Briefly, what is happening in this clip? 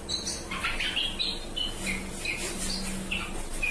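Small birds chirping continuously over a steady low hum, with a few sharp clinks of a metal spoon against a stainless steel pot.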